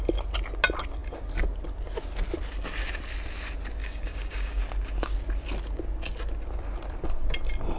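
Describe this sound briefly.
Close-miked eating sounds: slurping sour-spicy glass noodles (suanla fen) and broth, with chewing and many small wet mouth clicks.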